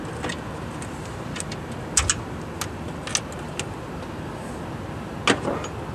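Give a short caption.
Scattered light metallic clicks and clinks of hands and tools working on the starter down in a 1963 Dodge Dart's engine bay.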